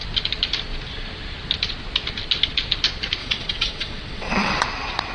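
Computer keyboard being typed on: a quick, uneven run of light key clicks, followed near the end by two louder, sharper clicks.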